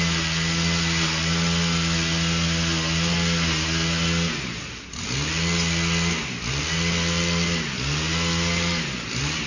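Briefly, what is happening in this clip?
Chainsaw engine running at high revs while cutting branches.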